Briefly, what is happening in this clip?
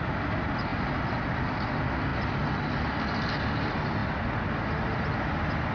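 Steady road traffic noise from busy streets.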